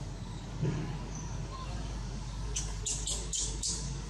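A young macaque's short high-pitched squeaks, starting near three seconds and repeating two or three times a second, over a steady low rumble.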